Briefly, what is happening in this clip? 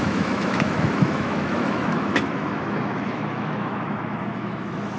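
Steady outdoor vehicle noise.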